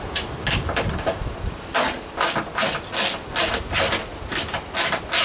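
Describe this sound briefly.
Hand ratchet wrench clicking as it tightens the mounting bolt of a scooter's rear grab handle.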